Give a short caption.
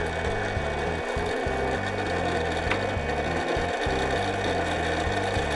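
Drill press running steadily while a center drill cuts into a steel tube held in a vise.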